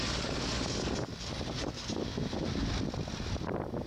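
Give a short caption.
Diesel engine of a John Deere 35G compact excavator running steadily.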